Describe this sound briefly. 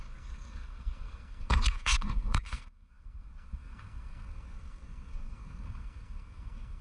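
Jogging footfalls and wind rumble on a head-mounted GoPro.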